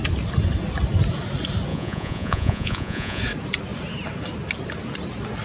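A man chewing grilled duck close to the microphone: wet mouth clicks and smacks about once a second over a low rumble, with a steady high-pitched tone behind.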